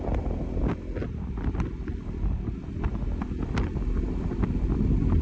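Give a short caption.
Wind buffeting the microphone over the steady drone of a motorcycle riding at about 50 km/h, engine and road noise, with scattered short ticks.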